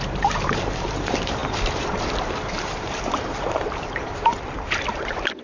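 Water sloshing and trickling as an Amazonian manatee feeds at the surface among floating water lettuce; the sound cuts off suddenly near the end.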